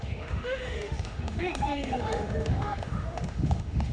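Boys' voices calling and chatting, with a few sharp slaps of hands meeting as two youth football teams shake hands down a line.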